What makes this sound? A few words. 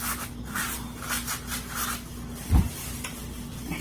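napkin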